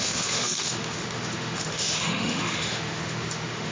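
Costume jewelry clinking and jangling as it is handled: a short cluster of light metal clinks in the first second, then a few scattered clicks.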